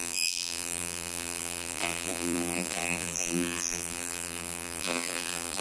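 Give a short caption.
Metal spatula scraping and knocking against an aluminium wok as pieces of chicken in thick sauce are scooped out, a scattered handful of short clicks and scrapes.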